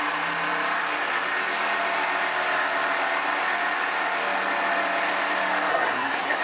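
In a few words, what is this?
power tool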